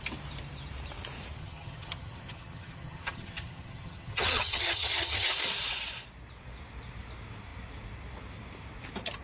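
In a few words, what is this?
car engine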